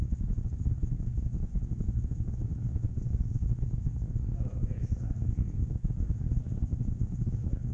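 Steady low rumble of background noise, with no distinct hisses or knocks standing out.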